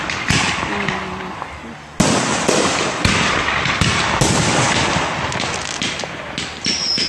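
Aerial fireworks shells bursting overhead: a string of sharp bangs, the loudest about two seconds in, each trailing off into crackle and rumble. Near the end a high, slowly falling whistle starts.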